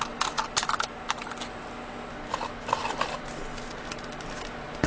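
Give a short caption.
Plastic camping gear being handled: an irregular string of clicks, knocks and scrapes as a cooler is closed and a small plastic bottle is fitted into a plastic mosquito-repellent device.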